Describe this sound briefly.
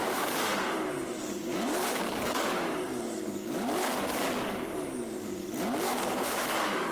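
McLaren 650S twin-turbo V8 blipped repeatedly at a standstill through a valvetronic, catless Fi Exhaust with catless downpipes.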